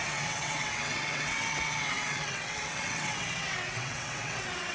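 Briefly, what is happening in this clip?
Electric rotary polisher with a foam pad buffing polish into car paint at about speed setting 3: a steady motor whine whose pitch wavers slightly.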